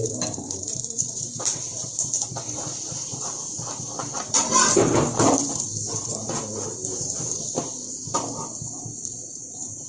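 A chapati cooking on a hot oiled tawa: a faint steady sizzle, with scattered scrapes and taps of a metal spoon and a slotted metal spatula on the pan. The loudest scraping comes about four and a half seconds in, as the spatula slides under the chapati and lifts it.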